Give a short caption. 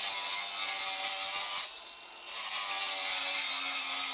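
Small handheld power saw wet-cutting a stone slab, with water fed onto the blade to keep down silica dust.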